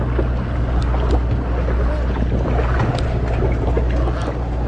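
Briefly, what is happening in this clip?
Boat engine running steadily with a low hum, under wind and sea noise.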